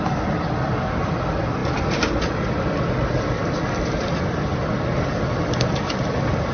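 Steady low background noise, with a few faint light ticks about two seconds in and again near six seconds as raw gyoza are set by hand into an oiled frying pan.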